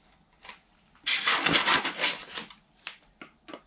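Hands handling small statue parts and a glass dome: about a second in, a stretch of rustling handling noise, then a few light clicks near the end, two of them with a brief high ring.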